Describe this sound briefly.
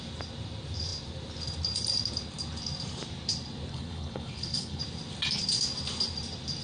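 A cricket chirping in short high bursts at irregular intervals over a steady low hum.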